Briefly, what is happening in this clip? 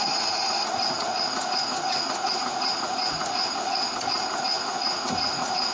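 Theo Klein toy Miele W1 washing machine on its spin cycle, spinning not too fast.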